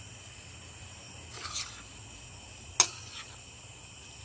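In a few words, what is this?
spoon on pan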